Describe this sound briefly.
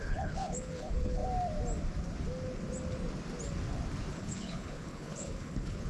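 Doves cooing in repeated phrases of short low coos.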